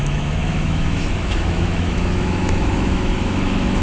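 Vehicle engine running steadily while driving, with tyre and road noise on a rough dirt track, heard from inside the cabin.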